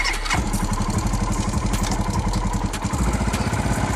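An engine running steadily with a rapid, even firing rhythm, starting about half a second in.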